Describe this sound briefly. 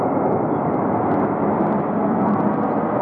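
Airbus A350-941 jet airliner's Rolls-Royce Trent XWB engines giving a steady rumble as it rolls out on the runway just after touchdown.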